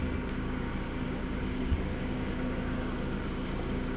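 A motor running steadily at one unchanging pitch, a continuous hum with no revving. A single brief knock about two seconds in.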